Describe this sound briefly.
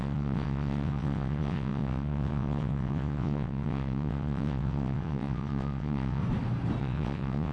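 Heyn Berg- und Talbahn (hill-and-valley carousel) running at full speed: a steady, loud rumble with clatter from the cars rolling over the undulating circular track.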